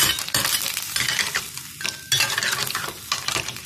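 A metal spatula stirring shell-on freshwater snails through a simmering curry in a frying pan: a run of irregular scrapes and clatters of shells against the pan.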